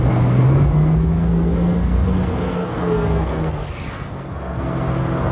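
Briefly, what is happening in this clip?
Jeep's 4.0-litre inline-six engine pulling through a river crossing.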